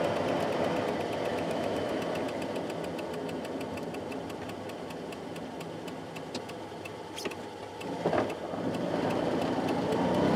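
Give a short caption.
A 1969 Fiat 500's air-cooled two-cylinder engine running while the car is driven, heard from inside the cabin.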